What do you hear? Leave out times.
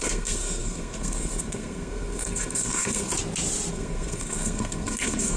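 Tarot cards being handled and laid onto a cloth-covered table.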